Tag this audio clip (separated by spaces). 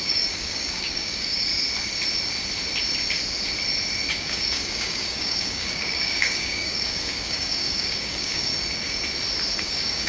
aftertherain Bijagua Costa crikets night Rica Tenorio